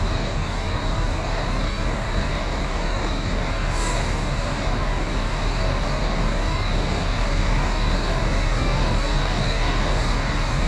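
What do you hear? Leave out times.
Mercedes-Benz OH 1626 coach's rear-mounted diesel engine idling with a steady low drone, growing louder as it is approached from behind.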